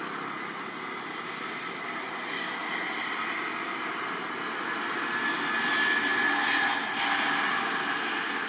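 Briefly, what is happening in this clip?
Motor traffic running past.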